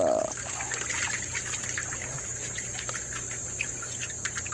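Seawater trickling and lapping among rocks in a shallow rock pool, with small irregular splashes, over a steady high-pitched hum.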